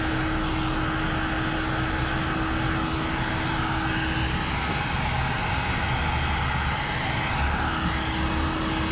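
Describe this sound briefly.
Handheld electric heat gun running, a steady fan whir and rush of hot air, as it heat-shrinks tint film onto a curved rear windshield.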